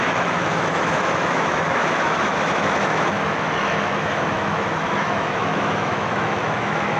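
Factory-floor noise in a truck assembly plant: a steady wash of machinery and ventilation noise under a low hum. It drops a little in level a little over three seconds in and again near the end.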